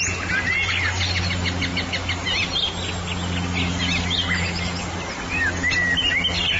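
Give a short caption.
Several small birds chirping and singing over one another.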